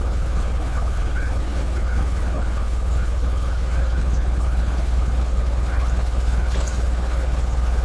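A steady low hum, with faint, scattered short bird calls over it.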